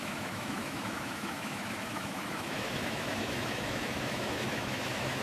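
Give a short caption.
Forest stream rushing over rocks and through a small cascade.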